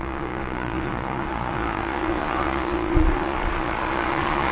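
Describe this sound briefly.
Airbus A330-200 airliner taxiing at low power, its turbofan engines running with a steady whine over a jet roar that swells and eases several times as the aircraft turns.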